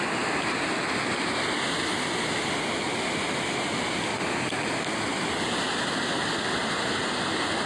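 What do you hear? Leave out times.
Stigfossen waterfall at Trollstigen pouring down the rock face: a steady, dense rush of falling water.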